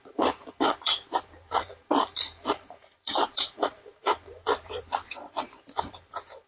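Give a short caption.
Close-up chewing and crunching of food, a rapid irregular run of crisp crunches and mouth clicks.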